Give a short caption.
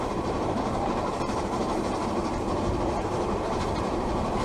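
Train running along the line behind NZR Ab-class steam locomotive 608, heard from the front of a locomotive coupled close behind its tender: a loud, steady rumble of wheels on the rails with some clatter.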